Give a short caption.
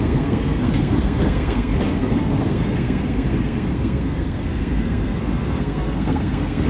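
Freight train cars rolling past close by: a steady rumble and clatter of steel wheels on the rails.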